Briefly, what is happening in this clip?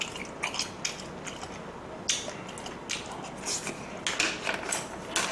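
Close-miked eating: a spoon sipping red soup from a small cup.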